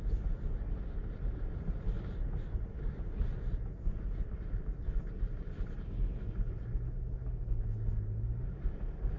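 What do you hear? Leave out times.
Road and engine noise heard inside a car driving on a snow-covered road: a steady low rumble.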